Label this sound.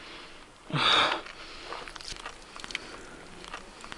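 breathing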